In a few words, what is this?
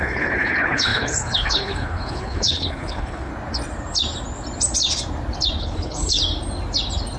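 bird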